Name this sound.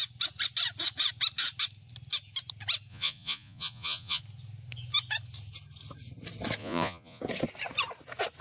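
ferret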